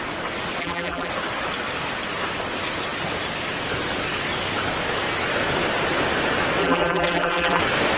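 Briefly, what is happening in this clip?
Omnisphere 2 patch 'Gotham Rains' playing a steady, dense rain texture built from field-recorded night rain, layered with a noise oscillator.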